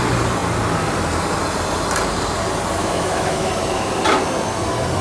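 Metal tongs clinking against a stainless steel serving tray twice, a faint clink about two seconds in and a sharper one past four seconds, over a steady rushing background noise.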